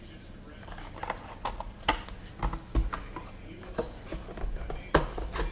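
Hands handling a trading card in a hard plastic holder and its cardboard box: scattered light clicks and taps, the loudest near the end as the card is lifted out.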